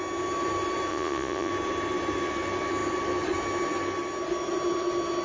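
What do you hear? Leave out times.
Creality 3D printer fitted with a laser engraving module, its stepper motors whining steadily as they drive the laser head across an engraving pass.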